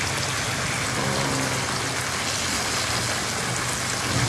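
Hot cooking oil sizzling steadily in a frying pan on a gas stove.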